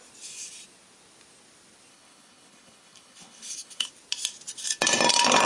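A die-cast Eaglemoss USS Relativity starship model clattering onto a wooden tabletop for about a second near the end, with a brief metallic ring: it has been fumbled and dropped. A few light knocks and clicks come just before it.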